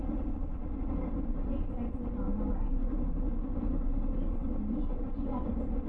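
JR West 221 series electric train running steadily along the track, heard on board: a continuous rumble of wheels on rails and running gear, with no sudden events.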